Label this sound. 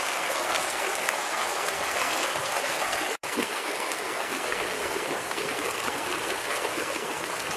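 stream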